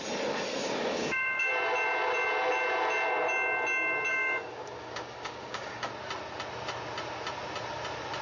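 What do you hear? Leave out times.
Amtrak passenger cars passing close, wheels rumbling and clattering on the rail.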